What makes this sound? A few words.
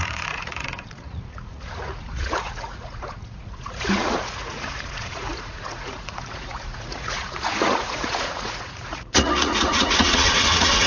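boat engine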